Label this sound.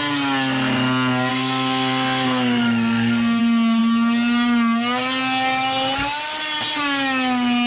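oscillating multi-tool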